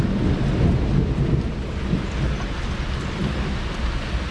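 Heavy rain falling steadily during a thunderstorm, with a deep, continuous low rumble underneath.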